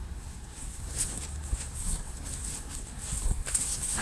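Footsteps on dry fallen leaves and grass, a few faint irregular crunches, over a low rumble of wind on the microphone.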